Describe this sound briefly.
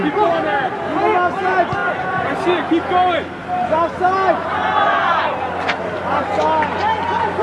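Overlapping distant voices of players and onlookers shouting and calling across an indoor soccer field, with a few sharp knocks.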